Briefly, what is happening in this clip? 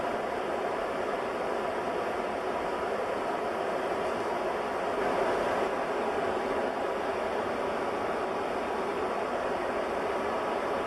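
Steady rushing cabin noise on the flight deck of an Airbus A300-600R in cruise at flight level 330: the even roar of air streaming past the cockpit together with the ventilation, unchanging throughout.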